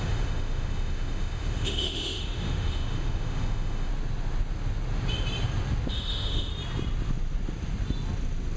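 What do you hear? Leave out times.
City traffic heard from inside a moving taxi: a steady low rumble of the car and road.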